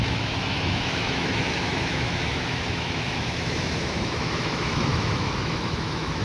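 Small waves breaking and washing over a rocky, pebbly shore, a steady surf hiss, with wind rumbling on the microphone.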